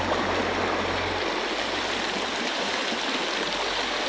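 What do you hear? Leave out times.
Shallow rocky creek riffle rushing over stones: a steady, even rush of moving water.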